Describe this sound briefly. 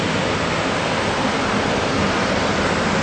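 Steady rushing noise of a passenger train standing at the platform, its ventilation and air-conditioning units running, with a faint low hum underneath.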